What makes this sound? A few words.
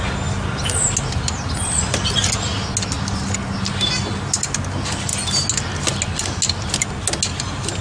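wrench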